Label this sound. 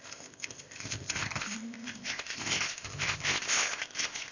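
plastic bag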